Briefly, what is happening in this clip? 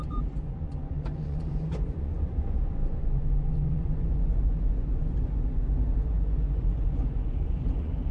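A 1-ton box truck's engine heard from inside the cab, running steadily while stopped in traffic.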